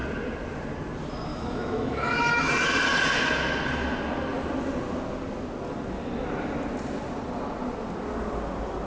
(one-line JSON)
{"title": "Mülheim an der Ruhr, Deutschland - mülheim (ruhr) hbf", "date": "2014-09-06 19:27:00", "description": "mülheim (ruhr) hbf", "latitude": "51.43", "longitude": "6.89", "altitude": "49", "timezone": "Europe/Berlin"}